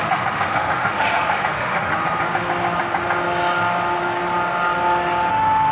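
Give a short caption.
Engine running.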